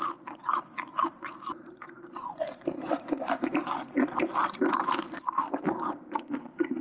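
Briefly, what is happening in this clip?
Close-miked chewing of McDonald's french fries: a dense run of wet mouth clicks and soft crunches, broken by a few short pauses between mouthfuls.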